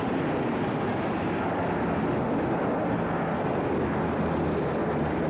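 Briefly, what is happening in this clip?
Boeing 737-500's twin CFM56-3 turbofan engines at takeoff thrust as the jet climbs out, a loud, steady jet noise.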